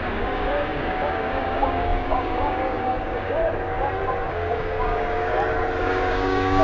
Silverstone Circuit, Towcester, UK - British Motorcycle Grand Prix 2018 ... moto grand prix ...
British Motorcycle Grand Prix 2018 ... moto grand prix ... qualifying one ... maggotts ... lavalier mics clipped to baseball cap ...
25 August 2018, ~14:00